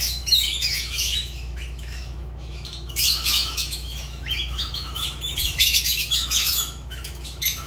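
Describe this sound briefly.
Fischer's lovebirds chattering: a constant stream of quick, shrill chirps and squawks, one call crowding on the next.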